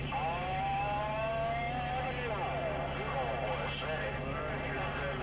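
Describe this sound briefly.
Superstar CB radio receiving on 27.285 MHz: steady static hiss with distorted, wavering voices of other operators coming through in several stretches, over a steady low hum.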